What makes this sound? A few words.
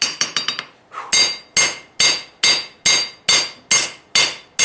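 hammer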